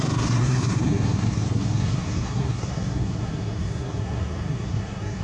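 A motor engine running as a steady low hum, loudest at the start and fading over the next few seconds as if passing by.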